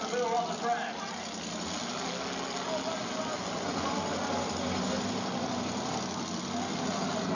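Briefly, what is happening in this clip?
Several demolition derby cars' engines running together in the arena, a steady mechanical drone.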